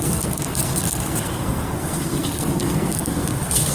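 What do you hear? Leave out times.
Scattered light clicks and taps, bunched in two spells with a pair of louder taps late on, as an Indian ringneck parakeet's beak and claws work over a hanging toy of hard plastic flowers and beads, over a steady low background rumble.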